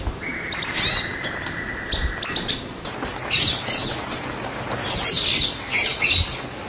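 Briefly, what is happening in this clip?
Several wild birds chirping and calling with many short, sharp, quickly gliding notes.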